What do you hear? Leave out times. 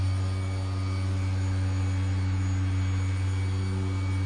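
Bosch electric random orbital sander with a buffing pad running steadily on a cured epoxy-resin table top: a constant motor drone with a shifting hiss from the pad on the resin.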